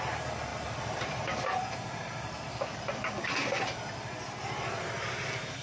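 Gas welding torch hissing steadily as it heats and welds the seam of a steel motorcycle muffler, with a few sharp snaps about a second in and a cluster more around three seconds in. The hiss fades out near the end.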